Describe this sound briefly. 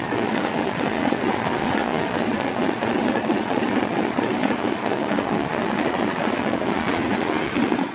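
An Indian Railways WAP-7 electric locomotive sounds its horn on approach.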